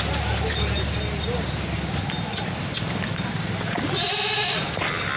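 Young Kota goat bleating once, a short call about four seconds in, with two sharp knocks a little before it.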